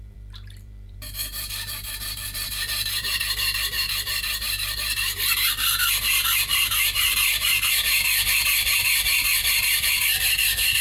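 VG10 santoku blade being stroked back and forth on a coarse 180-grit whetstone, a rhythmic rasp of steel on stone as the edge chips are ground out and the broken tip reshaped. After a brief quiet moment at the start the strokes come in, growing louder and settling at about four or five a second.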